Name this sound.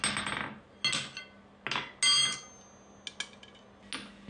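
hammer on anvil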